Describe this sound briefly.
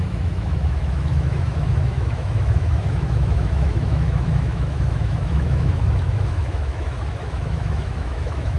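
A shallow stream running steadily over rocks and pebbles.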